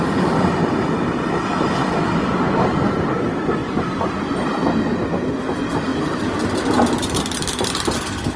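The Belmond British Pullman, a diesel-hauled rake of Pullman coaches, rolling past on the rails with a steady rumble and a few clicks of wheels over rail joints. The sound fades away near the end as the train moves off.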